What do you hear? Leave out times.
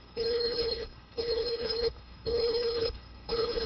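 Telephone bell ringing: one long ring.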